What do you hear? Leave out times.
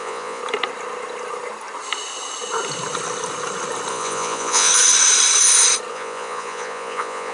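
Scuba diver breathing through an open-circuit regulator underwater.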